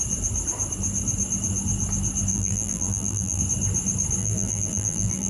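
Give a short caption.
Steady, high-pitched chorus of crickets trilling without a break.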